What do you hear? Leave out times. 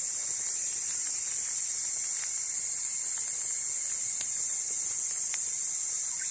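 A steady, high-pitched chorus of insects.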